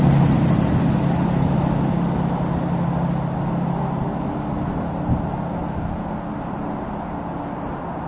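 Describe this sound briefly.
Transport for Wales Class 170 Turbostar diesel multiple unit going by. Its underfloor diesel engines hum a steady low note that grows louder.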